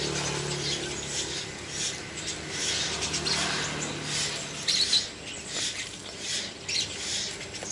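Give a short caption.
Sunbirds giving short high chirps inside a plastic-mesh box while a hand rummages among them, with rustling and light knocks against the mesh. A low steady hum runs underneath.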